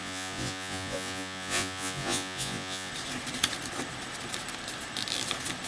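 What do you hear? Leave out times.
Plain sheet of paper being folded and creased by hand.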